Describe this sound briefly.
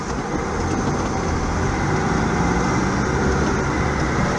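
Car driving, heard from inside the cabin through a dashcam: steady engine and road noise.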